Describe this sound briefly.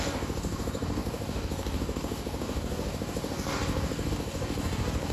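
Engine-driven table circular saw ripping a teak log: the engine runs steadily under the blade's load.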